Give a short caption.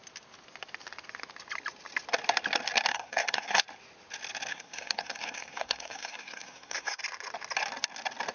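Irregular scraping, rustling and clicking from handling a plastic fuel tank as it is worked up into place under a vehicle.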